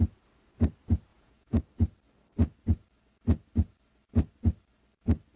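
A heartbeat, a steady lub-dub of paired low beats, about 66 a minute, with silence between the beats.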